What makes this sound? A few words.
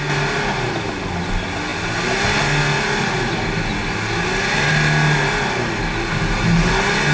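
van engine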